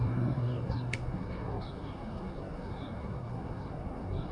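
Birds chirping on and off, short high calls repeated throughout. A single sharp click about a second in, and a low steady hum that fades out a little under two seconds in.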